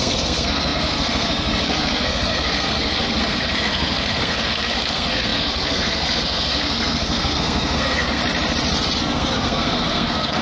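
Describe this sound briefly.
Homemade engine-driven circular saw bench running steadily, its large blade ripping lengthwise through a teak log, with a constant high whine over the engine's rumble.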